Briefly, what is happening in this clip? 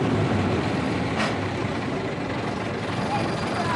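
An AEC six-wheel lorry's diesel engine running as it drives slowly past, with several short sharp hisses along the way, over people talking.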